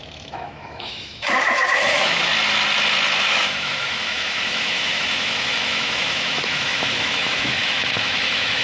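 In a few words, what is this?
car engine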